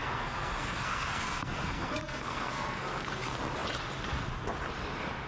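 Ice hockey play heard in the rink: a steady hiss of skates on the ice, broken by a few sharp clacks of sticks and puck, the loudest about one and a half seconds in.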